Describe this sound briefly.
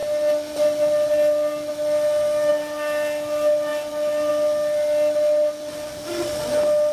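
CNC router spindle running at a steady high pitch over a hiss of cutting as it carves a wooden door panel.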